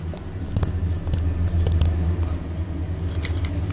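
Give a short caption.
Handling noise: scattered light clicks and taps over a low steady hum.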